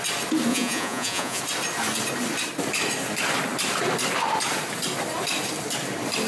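A run of sharp clicks, about two or three a second, with faint voices underneath.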